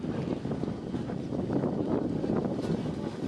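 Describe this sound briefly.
Steady rushing noise of wind buffeting the microphone, mixed with the hiss of spray from a cable-towed wakeboard skimming across the water.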